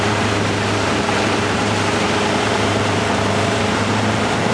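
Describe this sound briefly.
A motorboat's engine running steadily, heard from on board.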